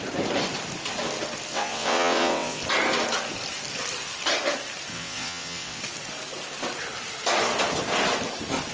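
Large joints of beef sizzling on a flat-top griddle, a steady hiss that swells louder twice, about one and a half seconds in and again near the end, with a few short metal clicks of tongs and trays.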